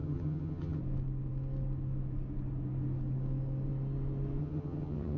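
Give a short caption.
An R53 Mini Cooper S's supercharged 1.6-litre four-cylinder engine, heard from inside the cabin while it is driven hard on track.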